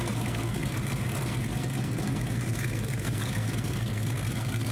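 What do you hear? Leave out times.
A 1000 hp supercharged Hellephant Hemi V8 in a carbon-fibre Dodge Charger, running at a loud, steady idle with no clear revving.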